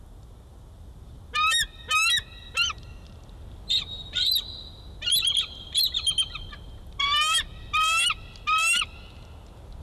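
Bald eagle calling: a series of high, piping chirps in three bursts of several notes each.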